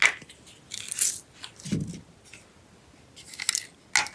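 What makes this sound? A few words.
pop-it toy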